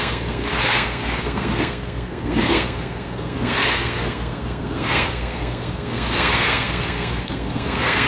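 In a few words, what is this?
leaf rake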